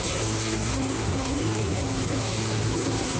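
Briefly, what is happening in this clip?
Water poured from a jug into a wok of fried spice paste, a steady pour into the pan.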